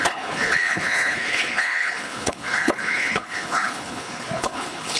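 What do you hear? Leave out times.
Crows cawing over and over, broken by sharp knocks of a heavy cleaver chopping fish on a wooden block.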